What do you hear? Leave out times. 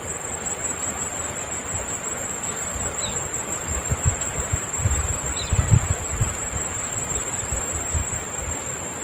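Steady high-pitched chirring of insects.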